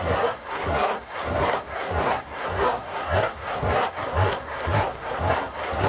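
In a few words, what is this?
cardboard scratching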